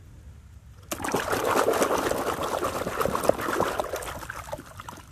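Hands swishing and splashing toys around in a basin of muddy, foamy water. The splashing starts about a second in, made of many small splashes, and slowly dies down toward the end.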